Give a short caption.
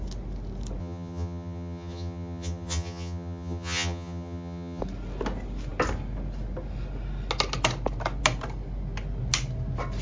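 Scattered clicks, taps and rustles of an electric oven's power cord and plug being handled and pushed into a wall socket.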